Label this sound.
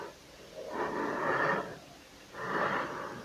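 breathing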